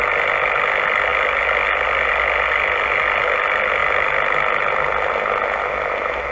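SR-10 transceiver on the 27 MHz CB band in USB giving out a steady, loud rush of static through its external speaker, with a low hum underneath: heavy local interference (big QRM) swamping the channel. The noise eases slightly near the end.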